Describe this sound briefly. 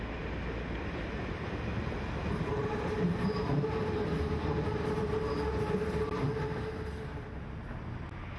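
Hamburg U-Bahn DT2 train running on a steel elevated viaduct: wheels rumble on the track.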